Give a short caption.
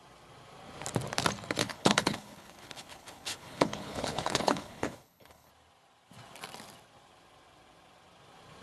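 A car tyre rolling over and crushing a series of brittle objects, among them a plastic toy and a ceramic figurine.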